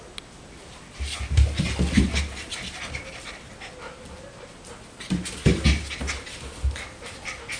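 Golden retriever puppy sniffing and panting close to the microphone, with two bouts of low bumping and rustling against it, the first about a second in and the second about two seconds later.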